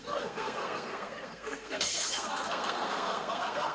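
Laughter from a crowd, with a short sharp crash about two seconds in.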